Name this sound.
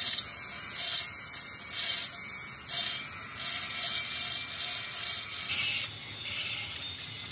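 spray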